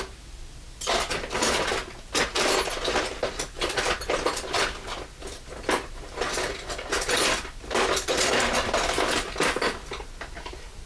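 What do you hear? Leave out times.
Someone rummaging through tools and small parts on a workbench: a run of irregular clatters, clicks and rattles of hard objects being moved and set down.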